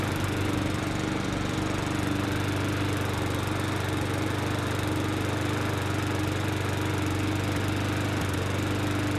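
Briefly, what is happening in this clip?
Mountfield SP470 lawnmower's four-stroke petrol engine pull-started: a short burst of firing.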